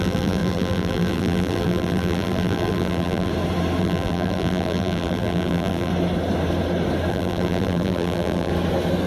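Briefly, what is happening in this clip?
Kubota DC-105X rice combine harvester running steadily as it cuts.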